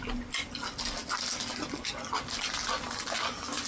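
Close-miked eating sounds: a sharp click, then a dense run of small wet clicks and smacks from chewing and breathing, with a small plastic packet crinkling in his hands near the end.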